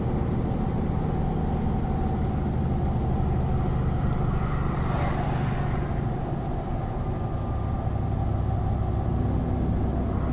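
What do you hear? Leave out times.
A Kenworth K200's 600 hp Cummins six-cylinder diesel running under load, heard from inside the cab, as the driver works up through the 18-speed Road Ranger gearbox. The engine note shifts as gears change.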